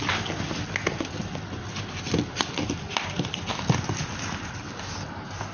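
Plastic packing wrap and cardboard crackling and rustling as a package is cut and pulled open, in irregular clicks and crinkles.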